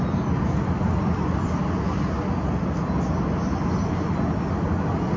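Steady rumble of distant town traffic, even in level throughout, with a few faint short high chirps about one and a half and three seconds in.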